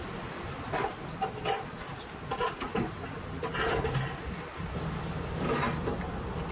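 Rusty pressed-steel Tonka toy pickup being handled on a wooden bench: its metal body, wheels and axles give a scattering of light knocks, clicks and scrapes at irregular moments, with a busier patch about three and a half seconds in and a louder knock around five and a half seconds in.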